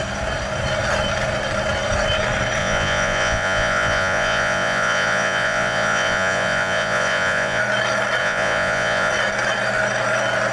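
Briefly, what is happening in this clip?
Metal lathe running while a boring bar cuts inside the hub of a cast idler pulley, re-boring the bearing seat: a steady machine hum with a hissing cutting noise on top.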